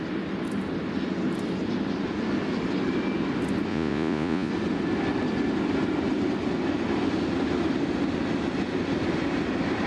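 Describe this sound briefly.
Freight train of container wagons behind an electric locomotive rolling past.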